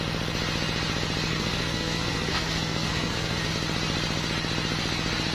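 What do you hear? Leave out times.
Engine driving a belt-driven circular saw, running steadily at constant speed with a rapid, even pulse. The large saw blade is spinning free and not yet cutting.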